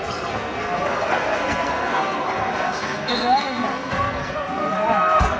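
A basketball bouncing on a hardwood gym floor during play, a few thumps heard through the voices of players and spectators in a large gymnasium.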